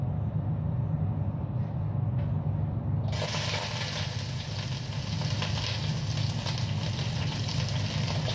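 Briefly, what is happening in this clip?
Sliced onions sizzling in hot oil in a wok.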